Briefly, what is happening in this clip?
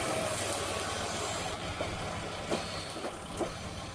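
Hyundai sedan rolling slowly over sand and dirt and coming to a stop, its engine and tyre noise fading away.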